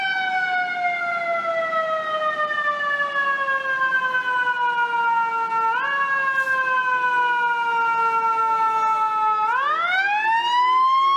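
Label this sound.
fire truck siren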